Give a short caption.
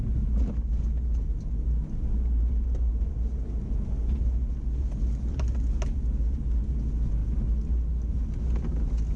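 Off-road vehicle driving along a sandy, rutted dirt wash.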